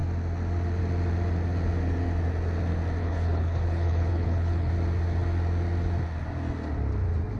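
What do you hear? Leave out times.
Honda Monkey 125's single-cylinder four-stroke engine idling at a stop.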